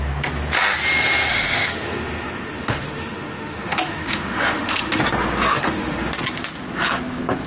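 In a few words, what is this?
cordless drill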